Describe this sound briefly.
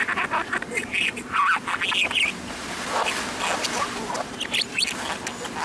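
Budgerigar chatter played in reverse.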